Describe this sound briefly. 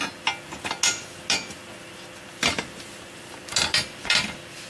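Irregular sharp metal clinks and knocks as a steel bolt, washer and nylon lock nut are handled and fitted at the pivot joint of a steel tricycle frame.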